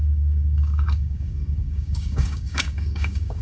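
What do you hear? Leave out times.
A hard lollipop being sucked and bitten in the mouth: scattered small clicks and crunches over the steady low hum of a car interior.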